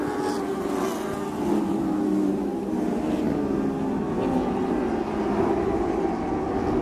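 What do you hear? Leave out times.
A pack of motorcycle-engined dwarf race cars running laps on a dirt oval, several engines overlapping at high revs, their pitch rising and falling as they go through the turns.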